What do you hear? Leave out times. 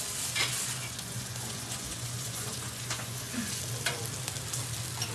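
Skewered sardines sizzling on a wire-mesh grill over charcoal, with scattered short crackles and pops, over a steady low hum.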